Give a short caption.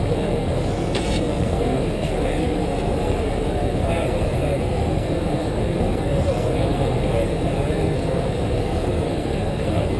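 Steady flight-deck noise of an Airbus A330-300 in flight: an even, unbroken rush of airflow and engine hum, with no change in level.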